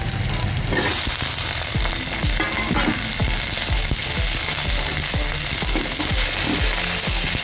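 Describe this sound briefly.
Oil sizzling in an iron wok as onion slices and silkworm pupae dry-fry, stirred with a slotted metal spatula that knocks and scrapes against the pan.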